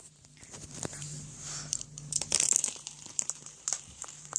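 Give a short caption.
Close handling noise.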